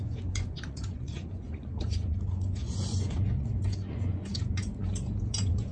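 Close-up eating sounds of pansit canton noodles: wet chewing and smacking mouth clicks, with a short slurp about two and a half seconds in, over a low steady hum.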